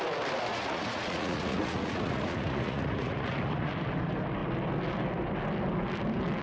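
Loud, steady jet noise from a Mitsubishi F-2 fighter's engine as the jet pulls up overhead and climbs away.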